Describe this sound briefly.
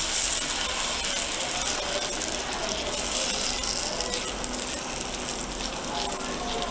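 Steel ladle scraping and patting on a cast-iron dosa griddle as thick adai batter is spread out, with many quick rasping clicks over a steady sizzle of the batter frying in hot oil.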